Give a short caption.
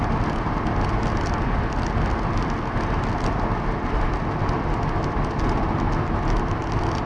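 In-cabin sound of a Honda S2000 cruising at a steady speed: the four-cylinder engine's steady drone mixed with road and wind noise.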